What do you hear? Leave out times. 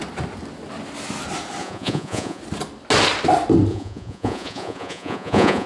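Cardboard box being opened and handled: flaps and packaging scraping and rustling.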